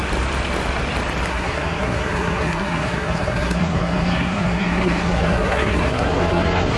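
Diesel engines of heavy construction machinery running: a steady low drone, with a higher engine note joining about a third of the way in and fading out again.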